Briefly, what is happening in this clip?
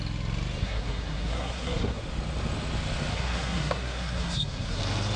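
Scag Tiger Cat II zero-turn mower's 22 HP Kawasaki FX691V V-twin engine running steadily under load while the closed-chute deck mulches leaves.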